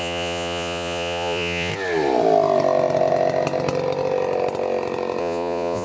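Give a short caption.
Four-stroke 105 cc petrol chainsaw with a 30-inch bar idling steadily.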